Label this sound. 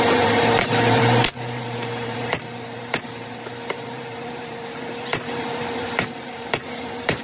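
anvil hammering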